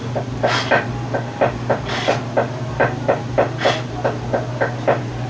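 Light, irregular clicking and tapping, about three or four a second, over a steady low hum.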